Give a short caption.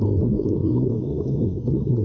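Muffled underwater rumble and water noise picked up by a submerged camera moving through the sea with a swimmer, rising and falling in uneven surges.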